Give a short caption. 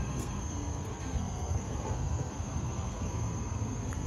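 Steady high-pitched drone of insects, unbroken throughout, over a low rumble, with a few faint short chirps.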